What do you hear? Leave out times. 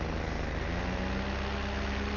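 Paramotor engine and propeller running close to the microphone.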